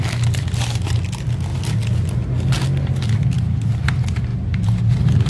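Plastic dog-treat packets crinkling and rustling as they are handled, in irregular crackles, over a steady low hum.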